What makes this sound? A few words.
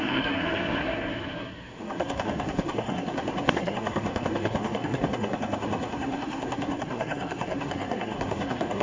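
helicopter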